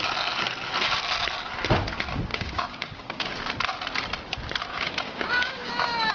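Inline skate wheels rolling over rough asphalt: a steady gritty noise with scattered clicks and knocks.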